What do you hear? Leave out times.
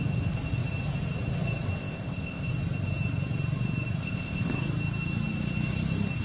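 Steady, high-pitched drone of insects calling, over a continuous low rumble of background noise.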